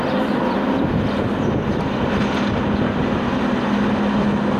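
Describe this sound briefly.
Diesel locomotive working hard under power, its engine note steady over the noise of the train.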